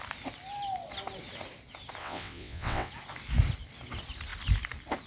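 Chickens clucking faintly, with short curved calls and a few high chirps, over a few soft low thumps.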